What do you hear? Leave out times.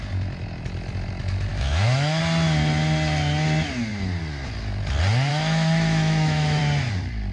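Chainsaw in an Alaskan chainsaw mill ripping an ash log lengthwise into a board.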